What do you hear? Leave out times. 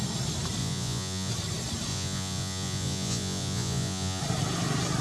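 A steady low engine-like rumble with a background of distant voices and outdoor noise.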